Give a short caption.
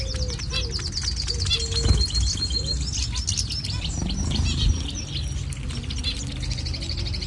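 A flock of small aviary finches, zebra finches among them, chirping and calling as they feed at a seed pile.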